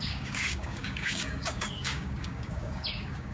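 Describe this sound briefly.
English Bulldog puppy giving short, scattered yips and squeaks, over a low steady hum.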